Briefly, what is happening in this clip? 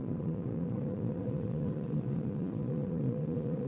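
Airbus A320 cabin noise in flight: a steady roar of the jet engines and rushing air.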